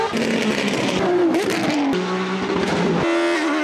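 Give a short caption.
A rapid sequence of different racing car engines at high revs, spliced together.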